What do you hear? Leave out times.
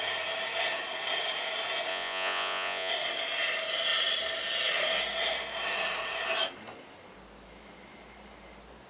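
Broad axe blade pressed hard against a treadle-driven water grindstone.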